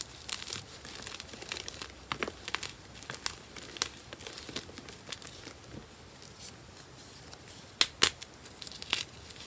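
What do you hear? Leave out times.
Blocks of gym chalk (magnesium carbonate) being crushed and crumbled between the fingers: irregular crunches and crackles of breaking chalk, with crumbs falling back onto the heap.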